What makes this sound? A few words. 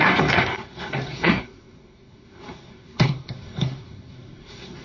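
baking pan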